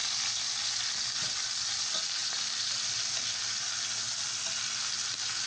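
Seasoned bone-in pork chops sizzling in hot olive oil in a skillet as they brown: a steady frying hiss.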